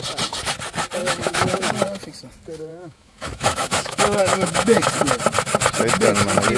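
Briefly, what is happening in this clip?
Coconut flesh being scraped.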